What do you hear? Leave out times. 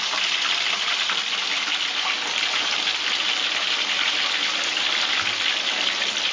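Tofu pieces, still wet from a seasoning marinade, deep-frying in hot oil in a wok: a steady, dense sizzle full of fine crackles.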